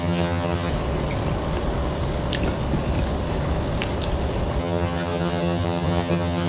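Chewing with a few short wet mouth clicks and smacks, from a person eating rice and a saucy dish by hand, over a steady low hum.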